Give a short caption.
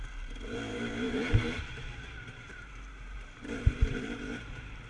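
Enduro motorcycle engine revving up and down repeatedly as the bike is ridden along a bumpy dirt trail, with frequent sharp knocks and thumps mixed in.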